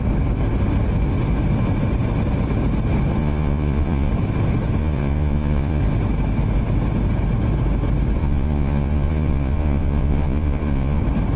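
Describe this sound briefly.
Steady cabin noise inside a Boeing 737-800 on approach: a low rumble from its CFM56-7B turbofan engines and the airflow past the fuselage, with a faint steady whine over it.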